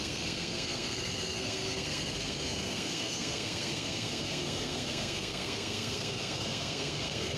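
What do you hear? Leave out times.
Steady rain hissing on wet pavement, with the low rumble of city traffic underneath.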